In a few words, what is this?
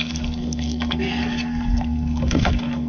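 fish splash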